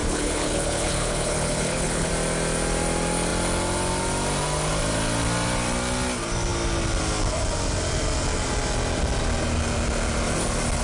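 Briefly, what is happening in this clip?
Harley-Davidson Pan America's liquid-cooled Revolution Max 1250 V-twin on its stock exhaust, heard from the saddle while riding: engine pitch climbs and falls with the throttle.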